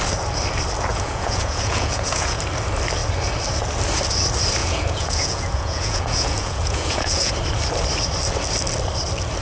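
Footsteps on a rocky path of loose stones through dry brush: irregular small crunches and clicks of stones and stems underfoot, with one louder clack about three-quarters of the way through.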